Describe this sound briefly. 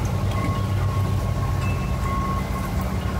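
Wind chimes ringing: several clear tones that come in and fade slowly, over a low steady hum.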